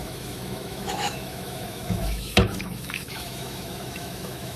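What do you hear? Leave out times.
Water running or pouring, with scattered sharp knocks and clatters.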